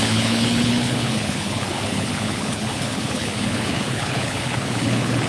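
A motorcycle drives through floodwater, its engine running and its wheels throwing up spray. The engine tone fades after about a second and a half, leaving a steady wash of rain and traffic noise.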